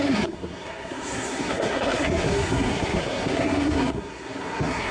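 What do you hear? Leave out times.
Caterpillar M315 wheeled excavator working: diesel engine running and hydraulics driving the boom as it swings and lowers the bucket, with a few sharp knocks.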